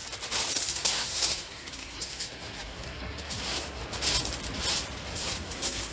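Wind buffeting the microphone and surf washing onto a shingle beach, with hissy swells that come and go. A short, loud rush right at the start.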